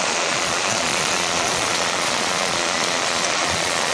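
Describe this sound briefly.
Heavy rain pouring down steadily: a dense, even hiss with scattered faint drop ticks.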